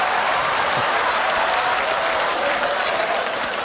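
Studio audience applauding, a dense steady clapping with crowd voices mixed in, easing off slightly toward the end.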